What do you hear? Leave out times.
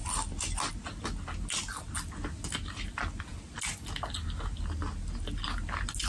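A person chewing and biting roasted chicken and fried potatoes, with many small, irregular crunches.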